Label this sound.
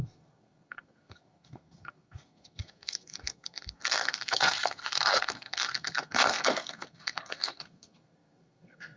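card pack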